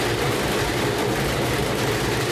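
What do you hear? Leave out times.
Gorenje WNHEI washing machine running hard with a soaking-wet load, a loud steady rumble and hum from its motor and drum.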